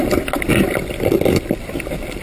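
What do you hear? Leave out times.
Muffled underwater sound heard through a GoPro dive housing: water moving around the camera, with many irregular clicks and knocks.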